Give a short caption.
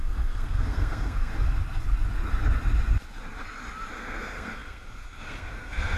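Wind buffeting the microphone of a camera riding down a groomed piste on a snowboard, with the steady hiss and scrape of the board sliding over the snow.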